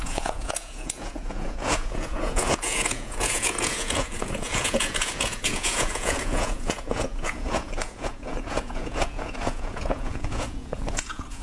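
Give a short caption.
Close-miked crunching of shaved ice being chewed, a dense, continuous run of crackling crunches, with the plastic spoon scraping through the shaved ice in the bowl.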